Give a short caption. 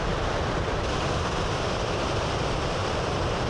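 Small lake waves breaking along the shore: a steady wash of surf, with wind rumbling on the microphone.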